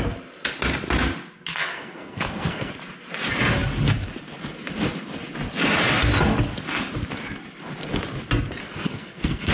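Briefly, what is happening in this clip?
Rustling and knocking as a pickup truck seat is taken apart by hand: the fabric seat cover and foam cushion being pulled and shifted, with irregular clicks and thunks from the metal seat frame and plastic trim.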